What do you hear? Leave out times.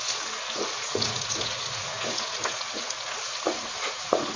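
Beaten eggs sizzling in hot oil in a pan, with irregular scrapes and taps of a wooden spatula as they are stirred and broken up.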